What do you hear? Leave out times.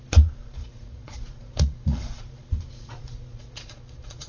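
Light clicks, taps and rustles of cards and packs being handled on a desk.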